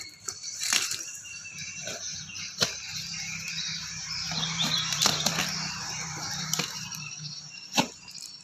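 Knife cutting through packing tape and cardboard, with tape ripping and cardboard flaps being torn and pulled back: a string of sharp cracks and rustling tears.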